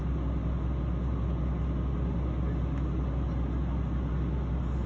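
Ferry's engine running steadily: a loud, deep, even hum with a steady noisy hiss over it, heard from on board.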